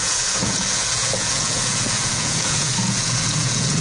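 Onions, tomatoes and spices sizzling steadily in hot oil in a metal pot while a wooden spatula stirs them, with small scraping ticks against the pot.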